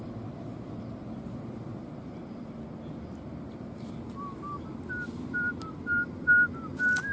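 A person whistling a short tune: about ten clear, short notes beginning about four and a half seconds in and stepping up in pitch toward the end, over a steady low background hum.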